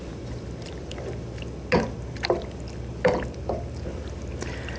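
Wooden spoon stirring tofu cubes into thick tomato sauce in an enamelled casserole pan, with four quick knocks of the spoon against the pan in the middle.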